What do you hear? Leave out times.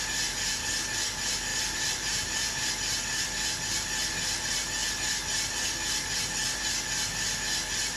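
Aillio Bullet R1 V2 drum coffee roaster running mid-roast, with the beans at about 155 °C: its drum turning and the beans tumbling inside in an even pulsing rhythm over a steady fan and motor hum. A few clicks and knocks come from the metal sample trier being drawn out and slid back in.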